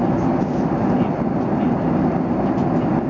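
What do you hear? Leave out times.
Steady cabin noise of a Boeing 737 in cruise, heard from a window seat: an even rushing of airflow and engine noise with no bumps or rattles.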